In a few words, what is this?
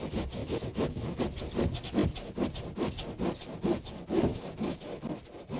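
handsaw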